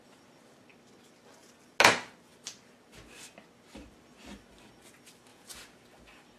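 Hands working tape onto 3D-printed plastic parts. A sharp, loud noise comes about one and a half seconds in, then a string of soft clicks and rustles.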